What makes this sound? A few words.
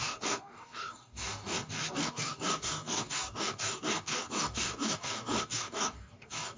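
hand saw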